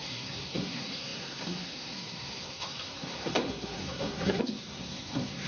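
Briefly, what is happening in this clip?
Narrow-gauge steam locomotive hissing steam steadily, with a few scattered clanks and knocks over the hiss.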